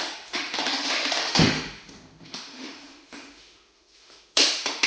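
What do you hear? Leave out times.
A puppy playing with a plush toy on a tiled floor: irregular spells of scraping and scuffling as the toy is pushed and dragged across the tiles.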